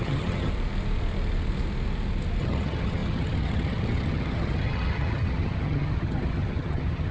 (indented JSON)
{
  "title": "中山區, Taipei City - Sitting in front of the temple",
  "date": "2014-01-20 17:32:00",
  "description": "Sitting in front of the temple, Traffic Sound, Motorcycle sound, Binaural recordings, Zoom H4n+ Soundman OKM II",
  "latitude": "25.06",
  "longitude": "121.52",
  "timezone": "Asia/Taipei"
}